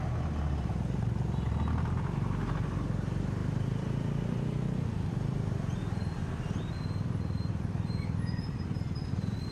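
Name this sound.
motorcycle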